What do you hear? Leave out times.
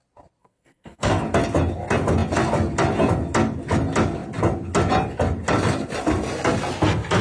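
Window blind slats clicking and rattling as a cat paws them back and forth: a few short rattles.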